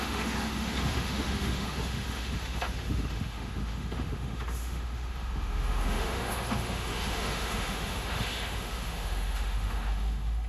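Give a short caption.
Heavy diesel earthmoving machines, a wheel loader and a dump truck, running under load with a deep, steady engine rumble.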